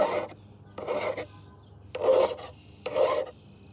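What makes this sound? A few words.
file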